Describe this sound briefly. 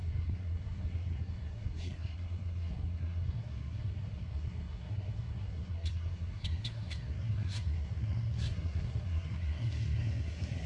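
Steady low rumble with short, sharp ticks over it.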